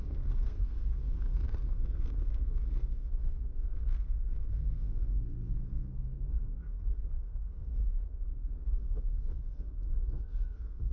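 Jeep driving at low speed, heard from inside the cabin: a steady low engine and road rumble. The engine note rises and falls briefly about halfway through.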